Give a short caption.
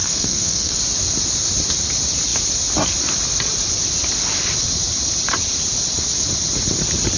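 Steady high-pitched chorus of insects, with a few faint clicks and snaps scattered through it.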